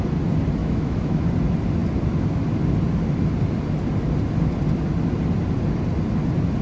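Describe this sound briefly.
Jet airliner cabin noise at cruise: a steady low rush of engine and airflow noise heard from inside the passenger cabin.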